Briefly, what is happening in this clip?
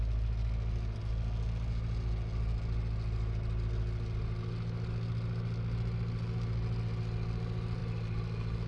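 Zetor 7045 tractor's four-cylinder diesel engine running steadily under way, heard from inside the cab.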